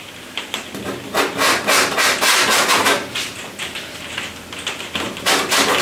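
Painting knife scraping acrylic paint across a stretched canvas in a quick series of short strokes, loudest in the first half, with a few more strokes near the end.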